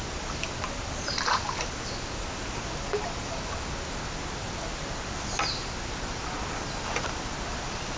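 Steady low wind rumble on the microphone by a river, with a few short sharp clicks about one and a half, three and five and a half seconds in as corn bait is handled at the water's edge, and a couple of faint, short high chirps.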